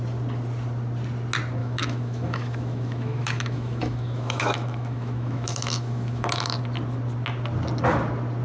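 Irregular light clicks and taps of small plastic toy tools and molds being handled, some in quick clusters, over a steady low hum.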